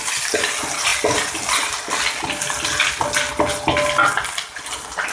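Belacan paste sizzling softly in hot oil in a wok, with a wooden spatula scraping and tapping the pan now and then as it is stirred.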